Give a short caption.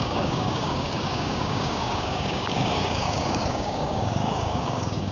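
Road traffic on an unpaved dirt road: a car driving away and a motorcycle approaching, heard as a steady mix of engine and tyre noise.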